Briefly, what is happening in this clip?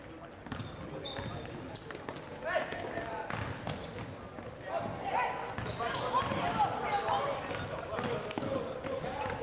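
Basketball game sounds in a gym: a ball being dribbled on the hardwood court, with spectators' voices and shouts echoing through the hall.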